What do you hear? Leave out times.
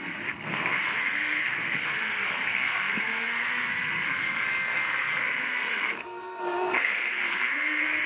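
Electric motor and gear drivetrain of a Sakura D4 1/10-scale RC drift car, heard up close from on the chassis, whining and repeatedly rising and falling in pitch with the throttle over a steady hiss.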